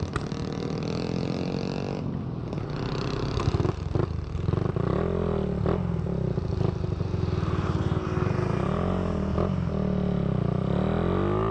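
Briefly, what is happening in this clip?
Suzuki motorcycle engine, running on a newly fitted Koso 30 mm flat-slide carburettor, pulls away and accelerates up through the gears. Its pitch climbs in steps, dipping briefly at each of about four upshifts.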